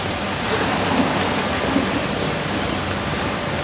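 Steady, even hiss of outdoor ambience in a garden, with no single distinct sound standing out.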